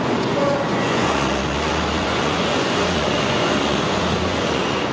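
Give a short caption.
R160A-1 subway train approaching on elevated track, its wheels rumbling over the rails and switches, blended with steady street traffic noise.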